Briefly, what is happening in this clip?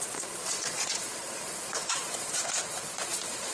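Cardboard box being opened by hand: the paperboard sleeve and white inner tray slide, rub and snap in a run of irregular clicks and short scrapes.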